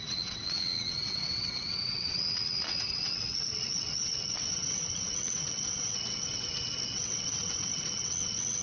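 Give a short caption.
Stovetop tea kettle whistling at the boil.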